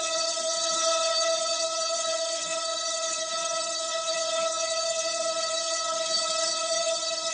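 Cobra 2208 2000kv brushless motor spinning an HQ 6x4.5 prop at sustained high throttle on a thrust stand: a loud, steady whine that holds one pitch. It draws about 21 amps on 4S through a 12 A ESC, nearly double the ESC's rating.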